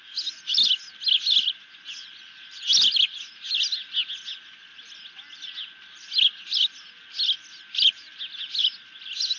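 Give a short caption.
Juvenile ospreys calling from the nest: long runs of rapid, high, piercing chirps, repeated throughout with short gaps. A faint steady high tone runs underneath.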